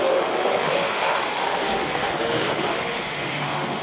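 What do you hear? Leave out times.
Hornby OO gauge model locomotive running steadily around the track, its small electric motor whirring and its wheels rolling on the rails with a faint low hum.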